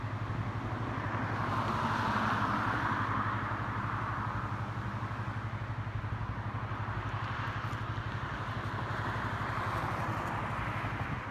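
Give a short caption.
Vehicle engine idling, a steady low hum with an even pulse.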